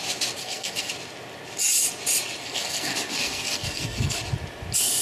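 Aerosol penetrating spray hissing out in short bursts, about two seconds in and again near the end, as it is sprayed onto a rusty brake rotor's centre to loosen corrosion holding it to the hub.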